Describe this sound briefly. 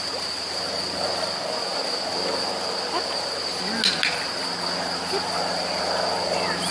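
Crickets chirring steadily in the grass.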